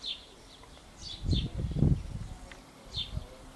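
Small birds chirping in short, repeated high chirps. About one and a half seconds in, a louder low rumble and thumping rises and fades.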